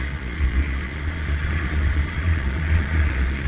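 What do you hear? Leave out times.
Small single-cylinder Yamaha dual-sport motorcycle running steadily on a dirt trail, heard from the riding bike, with rumbling wind noise on the microphone.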